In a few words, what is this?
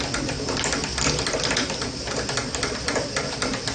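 lathe handwheel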